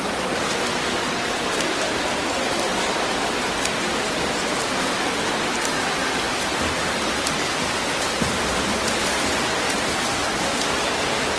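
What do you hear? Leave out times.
Steady wash of splashing water from swimmers doing front crawl across several lanes of a pool.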